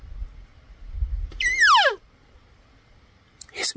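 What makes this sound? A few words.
elk call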